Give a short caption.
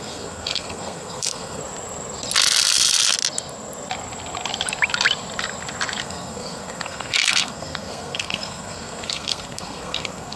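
Fingers working through the wet flesh of an opened freshwater mussel, picking out pearls: a run of small wet clicks and ticks, with pearls clicking together in the palm.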